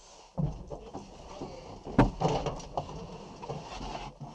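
Bumps and rustling of a driver climbing into a rally truck's bucket seat inside the cab, with a sharp knock about two seconds in.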